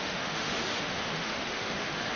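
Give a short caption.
Steady rushing of a waterfall, an even, unchanging wash of water noise.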